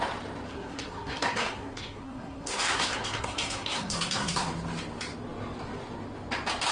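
A seasoning sachet rustling in a series of short bursts as it is shaken and handled over a parchment-lined baking tray.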